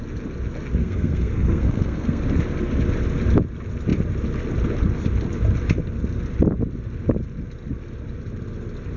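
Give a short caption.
Wind buffeting the microphone in a loud, uneven low rumble.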